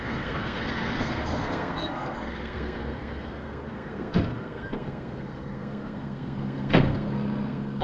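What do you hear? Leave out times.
A 1940s taxicab.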